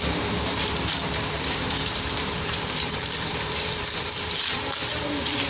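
Plastic ice-cream wrapper crinkling and crackling in scattered bursts as it is torn open by hand.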